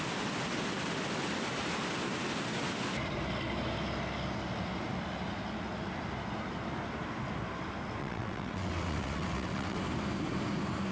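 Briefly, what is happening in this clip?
Floodwater rushing over a low weir.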